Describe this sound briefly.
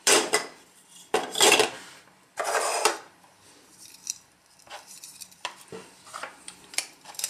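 Plastic toy fruit halves pulled apart at their velcro joins and handled on a plastic cutting board.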